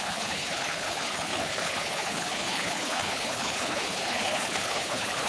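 River water running over rocks, a steady rush.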